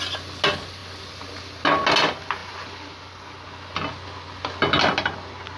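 A spoon knocking and scraping against the pan as a thin curry is stirred, in four short clattering bouts, the loudest about one and a half seconds in.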